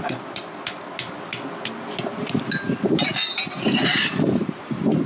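Stone pestle pounding in a stone mortar, sharp knocks about three a second. Then a metal spoon clinks once against the stone and scrapes around inside the mortar.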